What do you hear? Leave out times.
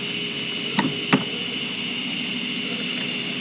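Fishing rod cast from a kayak.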